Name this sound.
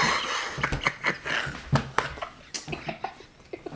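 laughter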